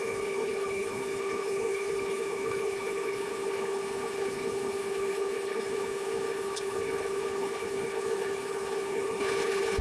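Steady mechanical hum made of several constant tones, with a single sharp click about six and a half seconds in. A louder rushing noise sets in near the end.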